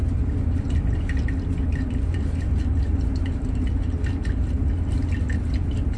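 Glass Erlenmeyer flask of reaction mixture swirled by hand to mix it: liquid sloshing inside with many light glass ticks, over a steady low hum.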